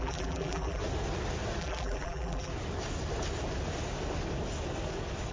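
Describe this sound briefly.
Coal hopper cars of a freight train rolling steadily past close by: a continuous rumble of wheels on rail, with rapid clicks as the wheels cross rail joints.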